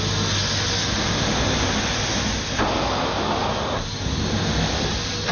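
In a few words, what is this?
vacuum cleaner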